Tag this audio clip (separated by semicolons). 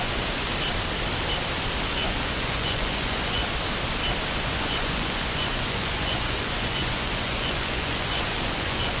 ambient; drone; electric; electricity; experimental; pad